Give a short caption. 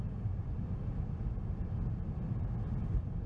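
Steady low rumble of a car driving, engine and tyre noise heard from inside the cabin.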